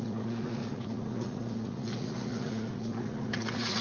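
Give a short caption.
Steady low electrical hum in the kitchen.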